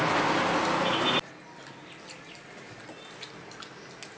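A loud, steady rushing noise cuts off abruptly about one and a half seconds in. It leaves a quiet room with faint wet clicks and smacks of a child chewing fish eaten by hand.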